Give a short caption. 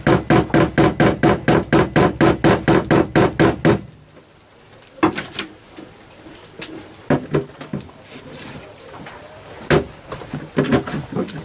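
Small hammer tapping steel track pins through cork underlay into a wooden baseboard.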